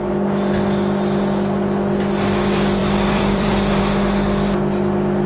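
ACP Menumaster commercial microwave oven running a heating cycle: a steady hum from the transformer and cooling fan. The oven is test-heating a glass of water after a magnetron replacement.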